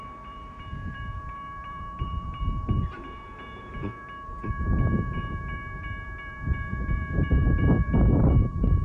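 Railroad crossing warning bell starting to ring as the crossing activates, a steady rapid ringing of about three strikes a second. Wind buffets the microphone, heaviest near the end.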